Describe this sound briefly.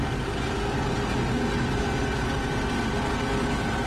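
Diesel engine of a Volvo SD110 single-drum road roller running steadily at close range as the roller drives over a crushed-stone base.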